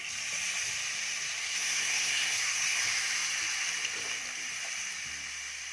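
Thin besan (gram flour) batter poured into a kadhai of hot oil, cumin and spices, hissing and sizzling as it hits the oil. The hiss builds over the first two seconds and then slowly dies away as the off-heat pan cools.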